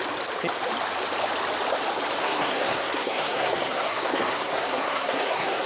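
Small mountain creek running over rocks in a shallow riffle: a steady rush of water, with a couple of faint clicks about half a second in.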